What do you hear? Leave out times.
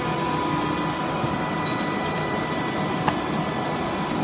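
Hydraulic waste baler running with a steady machine hum.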